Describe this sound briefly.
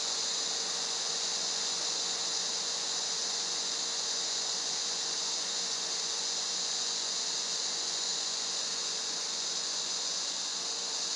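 Electric motor and centrifugal water booster pump, driven through a MagnaDrive magnetic coupling, coming up to speed.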